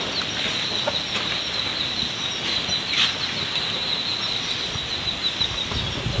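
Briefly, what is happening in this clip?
A dog eating from a steel plate.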